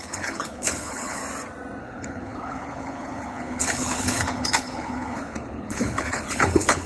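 Thread rolling machine running, its pair of rolling dies turning with a steady mechanical noise, broken by sharp metallic clacks about every second or so.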